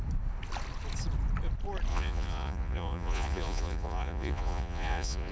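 Double-bladed kayak paddle strokes dipping and splashing in the water, over a steady low rumble of wind on the microphone.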